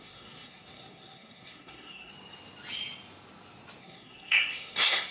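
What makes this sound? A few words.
parrot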